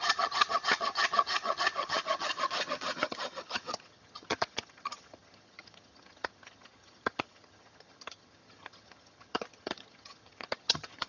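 Bow saw cutting through a wooden pole with quick, even strokes, which stop about four seconds in. Scattered sharp cracks and snaps of wood follow.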